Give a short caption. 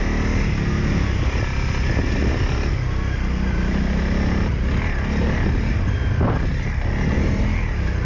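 Honda CRF dual-sport motorcycle's single-cylinder four-stroke engine being ridden, its revs rising and falling through the gears. There is heavy wind rumble on the microphone.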